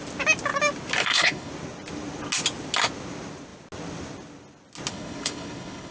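Handling noises on a workbench: small plastic hand brushes and a strip of material being picked up, pulled and set down, giving rustles and a few sharp clacks. The loudest clack comes about a second in.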